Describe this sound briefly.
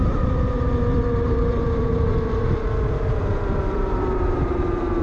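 Talaria Sting R MX4 electric dirt bike's motor whining at a steady pitch while cruising.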